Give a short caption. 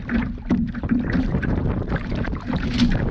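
Water rushing and splashing against the hull of a radio-controlled Laser model sailboat heeled over in choppy water, heard from a camera on its deck, with spray breaking over the bow and wind buffeting the microphone. The sound is continuous, broken by frequent short splashes.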